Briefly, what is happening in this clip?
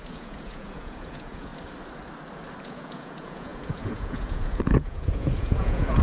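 Steady hiss of light rain on a wet stone street.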